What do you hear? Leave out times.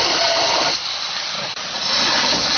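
Handheld electric angle grinder with a stone grinding disc working wet granite, giving a steady high hissing grind.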